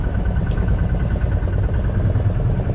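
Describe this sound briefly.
Fishing boat's engine running steadily: a low drone with an even, pulsing hum above it.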